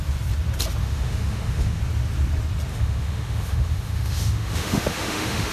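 Steady low rumble of a land train driving along a road, heard from on board one of its carriages. Wind noise picks up near the end.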